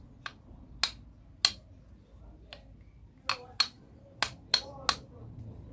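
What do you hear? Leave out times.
Sharp metal clicks, about a dozen at irregular intervals, from a connecting rod being worked by hand on the gudgeon pin of a new piston. This is a check of the pin's play, where side-to-side movement is normal.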